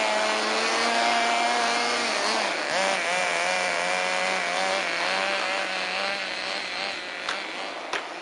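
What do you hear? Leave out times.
Radio-controlled truck's motor running, its pitch rising and falling with the throttle.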